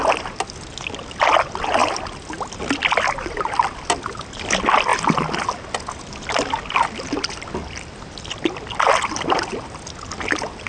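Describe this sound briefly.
Canoe paddle strokes.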